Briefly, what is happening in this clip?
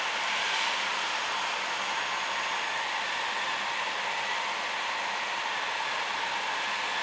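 Construction heat gun blowing a steady stream of hot air, heating the LED board of a lamp for repair.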